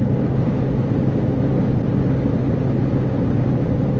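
Steady car cabin noise: a low hum with road rumble.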